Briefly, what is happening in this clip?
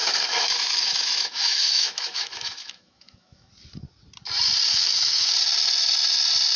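Toy RC car's small electric motor and gears whining as it drives on asphalt, the pitch rising and falling as it turns.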